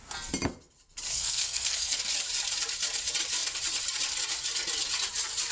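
Wire whisk beating a vinegar and sugar dressing in a stainless steel mixing bowl: a fast, steady scraping and clinking of the wires against the metal, starting about a second in.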